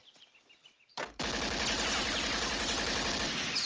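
Vintage motor car engine on the film's soundtrack, running with a rapid, even chugging of about twenty beats a second. It starts abruptly about a second in and stops just before the end.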